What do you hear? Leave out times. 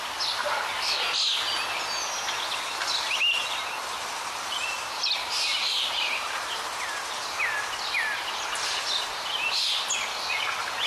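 Birds chirping and calling repeatedly, short quick notes, over a steady hiss of background noise.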